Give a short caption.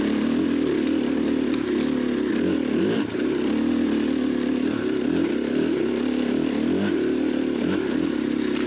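KTM 500 EXC dirt bike's single-cylinder four-stroke engine running under load on a muddy trail, its pitch rising and falling constantly as the throttle is worked.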